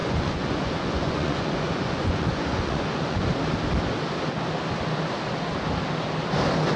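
Wind on the microphone and the wash of the sea on the open deck of a ferry under way, over a steady low hum from the ship. The noise gets louder about six seconds in.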